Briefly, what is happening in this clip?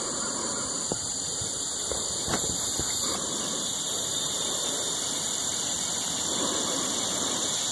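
A steady, high-pitched chorus of insects.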